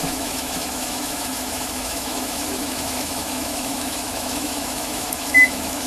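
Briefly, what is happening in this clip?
Vegetables simmering in a little water in a non-stick pan on an induction cooktop, over the cooktop's steady hum.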